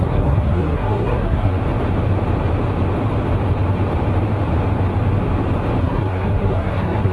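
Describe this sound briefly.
Steady drone of a KC-135 Stratotanker in flight, heard from inside the aircraft: engine and airflow noise with a strong low hum.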